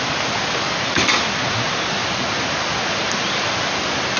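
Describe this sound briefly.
A steady, even rushing noise.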